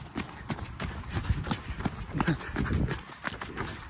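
Quick, irregular footfalls of a person running on a dirt road, with jostling thumps on a handheld phone carried by the runner. A couple of brief voiced sounds come just past halfway.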